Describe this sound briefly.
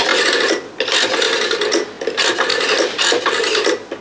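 Rotary telephone dial being turned and spinning back, digit after digit: about five short runs of quick clicks with brief pauses between them as a number is dialed.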